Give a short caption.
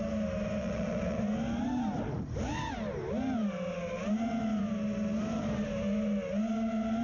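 The brushless motors and propellers of a 5-inch FPV quad (ImpulseRC Apex, iFlight Xing 2207 1800KV motors) whining in flight, as heard by its onboard camera. The pitch rises and falls with the throttle.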